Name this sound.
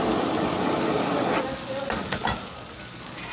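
blowtorch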